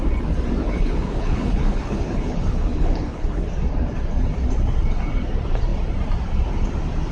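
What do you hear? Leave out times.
Outdoor ambience by a railway station: a steady low rumble of road traffic and station noise.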